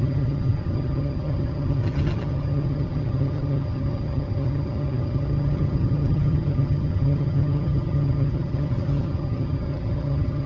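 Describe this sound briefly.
Boeing 737-800 flight deck while taxiing: steady low rumble of the engines at idle and the air conditioning, under a constant thin electrical hum.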